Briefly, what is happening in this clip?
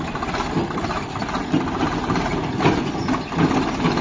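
Diesel tractor engine running steadily, its sound swelling and easing as it works.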